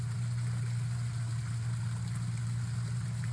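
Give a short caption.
A steady low hum, unchanging throughout, with a faint hiss over it.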